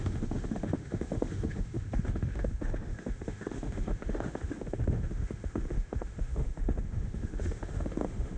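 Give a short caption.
Skis sliding and scraping over snow at a steady glide, with wind rushing over the microphone.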